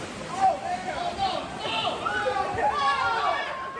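Several people laughing and exclaiming excitedly, with voices overlapping.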